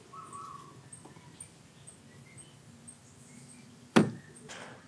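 Coolant pouring from a plastic jug through a funnel into an SUV's radiator, a low steady sound. One sharp knock about four seconds in.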